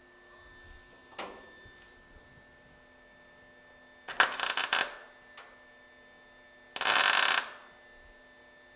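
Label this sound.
welder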